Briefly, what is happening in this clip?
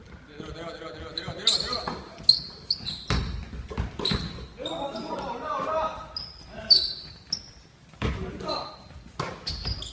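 A basketball bouncing on a hardwood gym floor.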